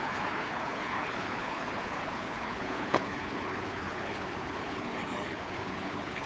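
Steady road traffic on a busy multi-lane city boulevard: cars' tyres and engines blend into continuous noise. A single sharp click comes about three seconds in.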